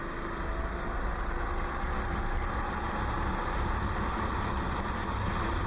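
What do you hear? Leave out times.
Go-kart engine running at racing speed, with heavy wind buffeting on the microphone.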